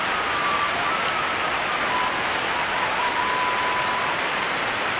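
Coyotes howling in the distance: a few long, drawn-out howls, one easing down in pitch and the others held fairly steady, heard thinly over a steady hiss.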